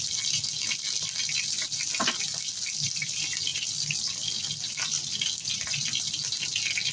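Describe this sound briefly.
Carrot chunks and pieces of chicken fat frying in hot oil in a non-stick wok: a steady sizzle with scattered sharper crackles.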